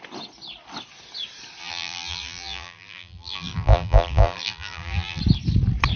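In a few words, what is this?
spray paint can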